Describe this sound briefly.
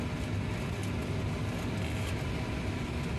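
Jet airliner cabin noise on final approach: a steady roar of the engines and rushing air, with a faint steady engine whine and a few light rattles.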